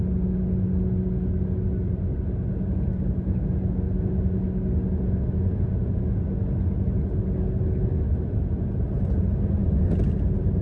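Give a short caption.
Highway driving noise from a moving road vehicle: a steady low rumble of engine and tyres with a steady droning engine tone.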